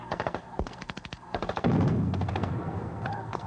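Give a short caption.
Military rifle fire in a field exercise: single shots and rapid automatic bursts from several rifles, crackling on and off.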